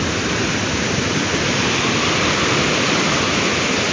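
Ocean surf breaking on the beach: a steady, even rush of wave noise.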